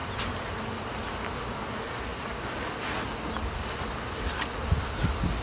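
Honey bees from a newly installed package buzzing around an open hive box, a steady drone. A few low bumps come near the end.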